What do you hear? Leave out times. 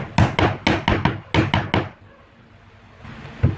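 Wooden mallet driving wooden pegs into drilled holes in a pine frame.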